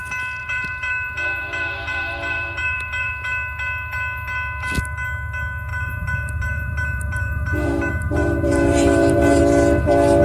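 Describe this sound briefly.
Grade crossing bell ringing steadily while the lead locomotive of a Union Pacific coal train, GE AC44CWCTE 5717, sounds its horn in a series of blasts for the crossing, getting louder as it approaches, the last two long and loudest.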